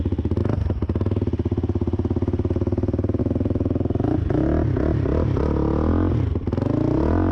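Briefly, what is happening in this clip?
Sport ATV engine running under load on a trail ride.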